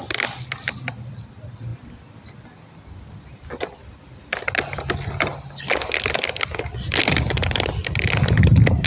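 A dog gnawing on an empty plastic water bottle: sharp crackles and crunches of the plastic. They are sparse at first, pause for a couple of seconds, then come thick and fast in the second half, with wind rumbling on the microphone toward the end.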